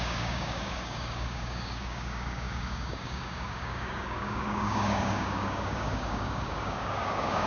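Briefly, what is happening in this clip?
Street traffic.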